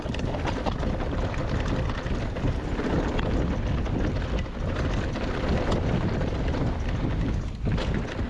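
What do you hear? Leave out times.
Wind buffeting the microphone over the rumble of a Rocky Mountain Altitude Powerplay electric mountain bike's tyres on a dirt and stone trail during a fast descent, with frequent knocks and rattles from the bike over bumps.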